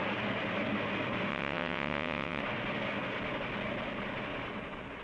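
Lionel toy electric train running along the layout track: a steady rolling clatter that fades near the end as the train moves off.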